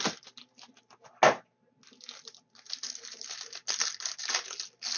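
Trading cards being handled: two sharp taps in the first second and a half, the second the loudest, then a rapid run of clicking and rustling as a small stack of cards is thumbed through.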